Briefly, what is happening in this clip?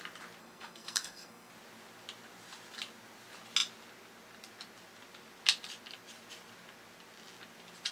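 Scattered light clicks and taps of a metal shaft being pushed through 3D-printed plastic leg parts and an idler wheel.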